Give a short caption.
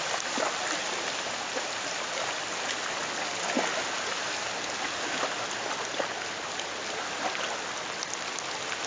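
Steady hiss of rain falling, dotted with scattered ticks of individual drops.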